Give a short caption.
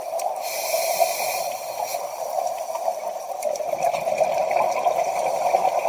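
Scuba regulator breathing heard underwater.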